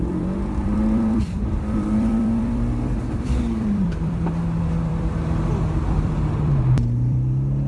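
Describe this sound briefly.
Turbocharged Peugeot 106 GTI engine heard from inside the cabin under hard acceleration. Its pitch climbs and drops sharply several times as it goes through the gears.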